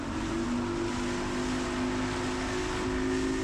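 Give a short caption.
Boat's outboard motor accelerating: its droning note climbs slowly and steadily as the boat gets under way.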